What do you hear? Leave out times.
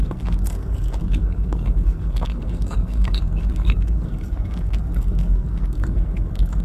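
Close-mic chewing and wet mouth clicks from eating tender beef in coconut-milk sauce by hand. A steady low rumble runs underneath.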